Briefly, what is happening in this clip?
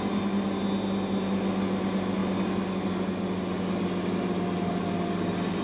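Siemens Serie IQ WIQ1430 washing machine on a high-speed spin during its cotton final spin: a steady motor whine over the rush of the spinning drum.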